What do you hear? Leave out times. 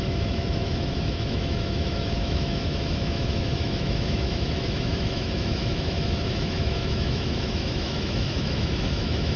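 Steady engine and airflow noise inside the cabin of a Boeing 787-9 climbing after takeoff: a deep, even rush with a few faint steady hums above it.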